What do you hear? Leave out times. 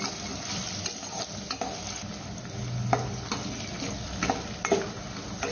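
Diced potatoes and peanuts frying in oil in a stainless steel kadhai, a steady sizzle, while a metal spoon stirs them, clicking and scraping irregularly against the pan.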